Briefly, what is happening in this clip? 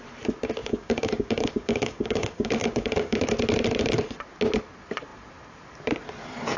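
Hands gripping and turning a cardboard camera box.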